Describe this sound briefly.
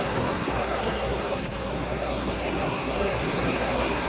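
Steady outdoor background noise: an even hiss that holds at one level, with no distinct events.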